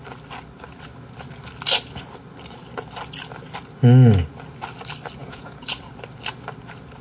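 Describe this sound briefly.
Close-up mukbang eating sounds.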